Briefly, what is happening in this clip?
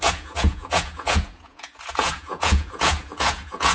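Kitchen knife finely shredding cabbage on a wooden cutting board.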